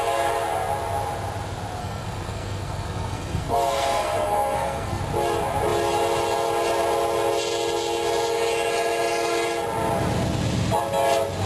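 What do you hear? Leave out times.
Freight diesel locomotive's multi-chime air horn blowing a crossing warning.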